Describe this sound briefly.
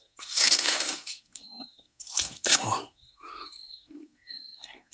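Leaves and twigs of a young pomelo tree rustling and crackling in bursts as the branches are handled and pushed aside.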